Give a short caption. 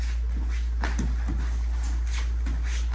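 Martial-arts sparring: a run of quick soft thumps and slaps from bare feet moving on foam mats and padded gloves striking, over a steady low hum.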